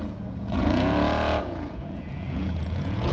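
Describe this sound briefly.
Formula Offroad buggy's engine revving hard in three bursts, the revs rising and falling, as it claws up a steep dirt hillclimb.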